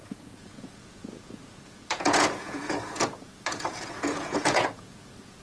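The CD transport mechanism of an NAD C502 CD player makes two short mechanical whirring runs, each about a second long and opening with a click, as the player tries to start. The disc does not begin spinning.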